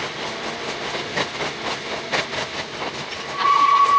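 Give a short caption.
Hakone Tozan Railway 2000-series electric train running over curving mountain track, with scattered clicks.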